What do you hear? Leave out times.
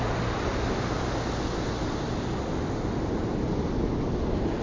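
Ocean surf breaking and washing up a sandy beach, a steady rush of waves, with wind noise on the microphone.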